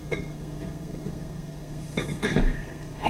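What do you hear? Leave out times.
Light metallic clicks and taps on the aluminium dome of a Van de Graaff generator as it is handled, each ringing briefly.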